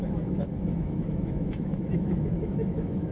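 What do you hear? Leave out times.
Steady low drone in the cabin of an Airbus A320 taxiing after landing, with passengers' voices murmuring indistinctly over it.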